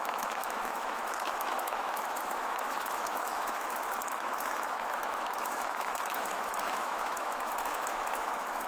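Hundreds of small wooden blocks, hung on ropes turned by 336 DC motors, knocking and scraping against the floor: a dense, steady clatter of countless small taps with no pauses.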